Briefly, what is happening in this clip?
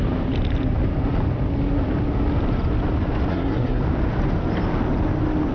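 Wind rushing over the microphone on a fast mountain-bike descent of a paved road, with the knobby tyres humming on the asphalt in a tone that rises and falls with speed.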